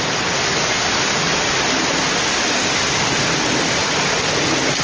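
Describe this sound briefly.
A steady, even hiss-like outdoor noise.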